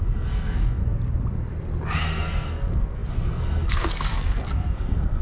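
A hooked barracuda thrashing at the surface beside a kayak, with two sharp splashes, about three and a half seconds in and again near the end, over steady wind rumble on the microphone.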